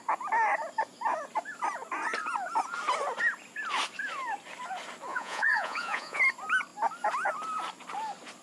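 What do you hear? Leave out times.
Young puppies whimpering and crying.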